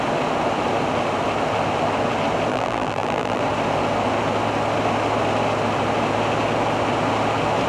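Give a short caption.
Fiat Ducato-based Hobby 600 motorhome cruising at highway speed, around 95 km/h: a steady mix of engine, tyre and wind noise with a low, even hum underneath. Nothing stands out from it.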